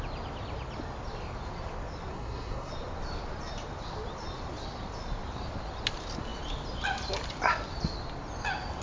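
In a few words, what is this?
birds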